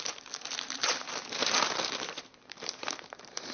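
Clear plastic packaging bag crinkling as it is handled and opened by hand, loudest around the middle, with a short lull about two and a half seconds in.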